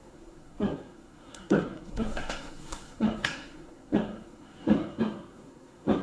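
Firecrackers going off outside, heard muffled from indoors: a string of about nine sharp bangs, roughly one a second, some in quick pairs.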